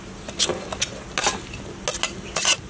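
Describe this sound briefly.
Metal spoon clinking and scraping against a steel plate as diced yellow bell pepper is knocked off onto a platter.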